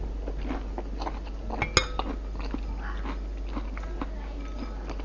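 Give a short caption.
A person chewing and slurping spoonfuls of mushroom curry, with small wet mouth clicks throughout.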